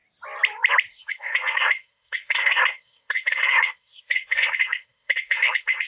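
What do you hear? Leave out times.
Quail calling.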